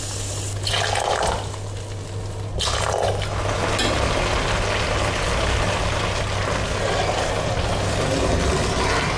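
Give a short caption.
Pumpkin risotto simmering in a pan with a soft, steady bubbling.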